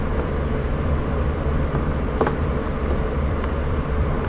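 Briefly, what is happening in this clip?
Steady low background hum, with a couple of faint clicks from hands twisting and tying a rubber band around rolled paper.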